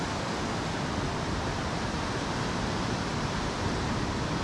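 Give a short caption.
Steady rushing noise with no clear events.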